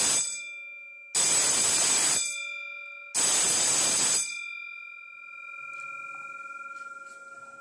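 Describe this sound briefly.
Electric school bell with a metal gong.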